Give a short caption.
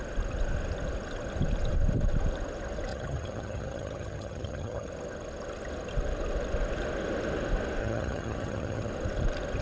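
European robin bathing in a shallow garden pool, splashing the water in short bouts, with low gusty rumble between and under the splashes.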